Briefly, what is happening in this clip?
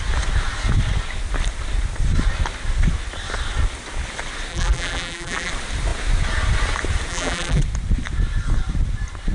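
Work boots stepping along a riveted steel bridge girder, making a run of irregular low thuds.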